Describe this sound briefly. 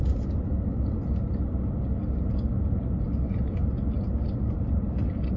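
Steady low rumble of a parked car running, heard inside the cabin, with soft chewing of bread over it.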